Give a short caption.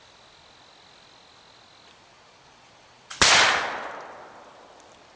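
A single shot from a .32 muzzleloading Kentucky rifle loaded with 25 grains of black powder, fired about 50 yards away.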